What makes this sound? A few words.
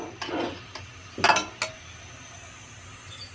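spatula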